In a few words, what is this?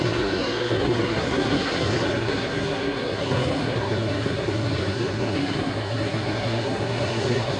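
diesel locomotive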